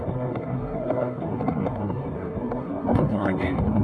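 Steady low hum of road and engine noise inside a moving car's cabin. A man's voice comes in about three seconds in.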